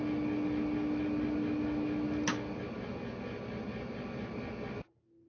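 Vintage 1949 Motorola VT73 tube television running, giving a steady hiss with a hum tone. A sharp click comes about two seconds in, and the hum stops soon after while the picture collapses to a line. The sound cuts off abruptly near the end.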